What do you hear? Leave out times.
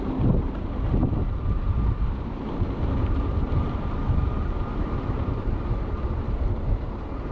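Ride noise from an electric mountain bike on a gravel towpath: wind buffeting the microphone and tyre rumble, with a few bumps and a faint steady whine.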